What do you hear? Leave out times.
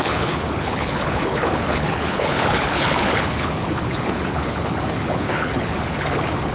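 Gentle waves lapping at the water's edge over a steady low hiss and hum.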